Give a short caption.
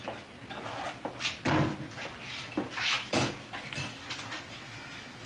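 People moving about a small room: scattered knocks, clatter and shuffling of chairs, tables and glasses being handled.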